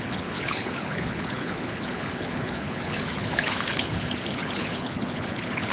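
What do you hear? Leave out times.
Steady trickling, running water, with scattered small splashes and taps.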